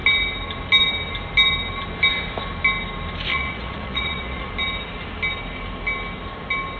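Locomotive bell ringing steadily, about three strikes every two seconds, each strike a clear ringing tone. It fades throughout as the train moves away.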